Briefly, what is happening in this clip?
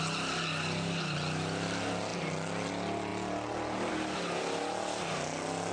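Chevrolet Camaro engine revving hard, its pitch swinging up and down, while the rear tyres spin and squeal in a smoky burnout.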